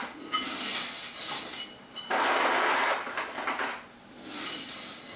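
Metal pots and pans clattering and clanking in a few bursts, with dry macaroni rattling inside them.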